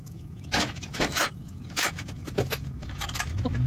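A few sharp, irregular clicks and knocks from hands-on work on a wooden frame covered in chicken wire. A low hum swells in near the end.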